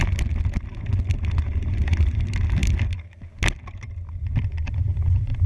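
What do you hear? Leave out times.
A mountain bike runs down a forest singletrack. Heavy wind rumble buffets the camera's microphone, the tyres roll over dry leaf litter, and the chain and frame rattle with many sharp clicks over the bumps.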